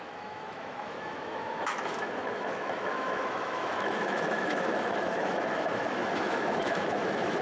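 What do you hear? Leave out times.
Tatra trams passing close: steel wheels rolling and clattering over the rails.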